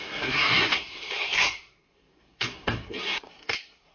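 Large stainless-steel stockpot of turkey brine being handled on a granite countertop: about a second of rushing scrape, a bright metal clank about one and a half seconds in, then a cluster of knocks and clunks near the end.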